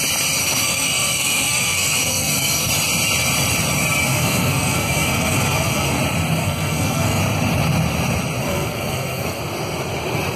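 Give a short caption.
Freight train wagons rolling past on the track: a steady low rumble and rushing noise that swells and eases slightly but never stops.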